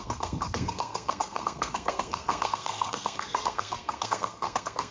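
Mangalarga Marchador horse's hooves clip-clopping on a cobblestone street: a rapid, even run of sharp hoofbeats at a brisk walking gait.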